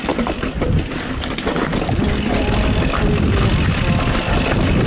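Mountain bike descending a rough dirt trail, recorded on the bike's action camera: a steady rumble of wind on the microphone and tyres on dirt and rock, with the bike clicking and rattling over bumps, several knocks near the start.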